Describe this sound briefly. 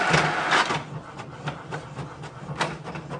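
HP DeskJet 3772 inkjet printer's mechanism running while it makes a copy.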